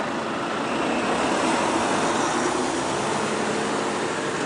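Loaded HCT log truck combination with long multi-axle log trailers pulling away and rolling past at low speed: diesel engine running under load with a steady rolling noise of many tyres and trailer running gear.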